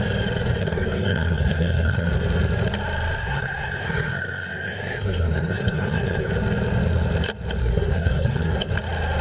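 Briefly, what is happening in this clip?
BMW R 1150 GS's boxer twin engine running as the motorcycle rides along at low speed, heard close up from beside the engine. The engine note rises and falls several times as the bike accelerates and eases off, with brief drops in loudness between the rises.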